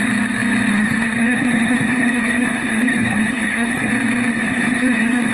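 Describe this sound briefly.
FPV quadcopter's four NTM 2826 brushless motors and propellers humming steadily in flight.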